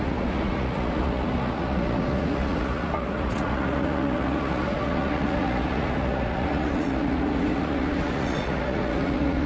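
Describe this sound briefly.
Diesel-hauled passenger train moving slowly along the line: a steady rumble of locomotive and wheels.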